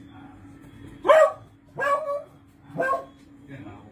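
A dog barking three times, about a second apart, with a fainter fourth bark near the end.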